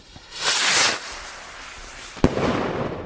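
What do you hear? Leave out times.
A 20-gram firework rocket.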